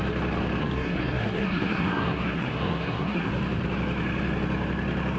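A passenger ship's engines running steadily under way, giving a constant low drone and hum with an even rushing noise over it.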